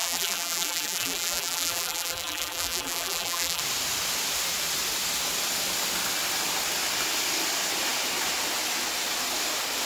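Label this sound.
model train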